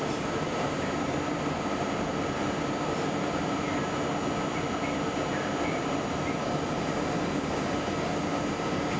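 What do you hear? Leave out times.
Budd R32 subway car heard from its front window: a steady, loud drone of running equipment with a few held tones.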